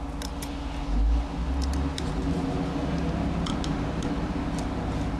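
Small precision screwdriver ticking and clicking against tiny screws and the metal shield plate inside an iPhone 4 as screws are driven back in, in scattered sharp clicks. A dull low bump comes a little over half a second in, over a steady low hum.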